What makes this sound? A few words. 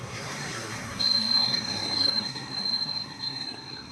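vehicle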